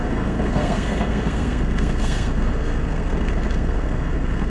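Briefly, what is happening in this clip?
A 4x4's engine runs steadily.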